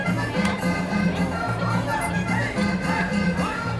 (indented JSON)
{
  "title": "Villavicencio, Meta, Colombia - Mercados Campesinos 7 Marzo 2015",
  "date": "2015-03-07 09:10:00",
  "description": "Ambiente sonoro en los Mercados Campesinos que se realizan cada 15 días en el polideportivo del barrio la Esperanza séptima etapa.",
  "latitude": "4.13",
  "longitude": "-73.63",
  "altitude": "441",
  "timezone": "America/Bogota"
}